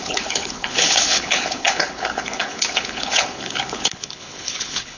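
A pug eating dry kibble from a stainless steel bowl: rapid, irregular crunching and kibble clinking against the metal, stopping about four seconds in.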